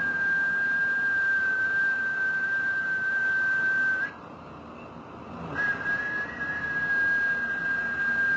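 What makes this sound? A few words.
whistle tone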